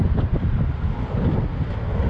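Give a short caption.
Wind rushing over the microphone of a camera carried by a moving inline skater, over street traffic.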